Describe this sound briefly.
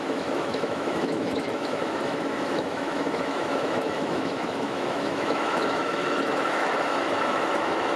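Keikyu 2100-series electric train running at speed, heard from inside the front car: a steady rumble of wheels on rails with a steady high tone over it.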